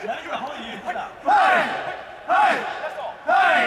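A group of men shouting loud calls together in a steady rhythm, about one a second, with three loud shouts in the second half, over softer chatter.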